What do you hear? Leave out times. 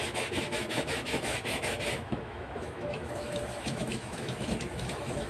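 Tap water running into a stainless-steel sink while a plastic chopping board is scrubbed by hand.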